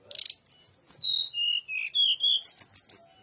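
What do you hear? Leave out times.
Brown-chested jungle flycatcher singing: two rapid phrases of clear whistled notes with single short notes between them. The first phrase steps down in pitch.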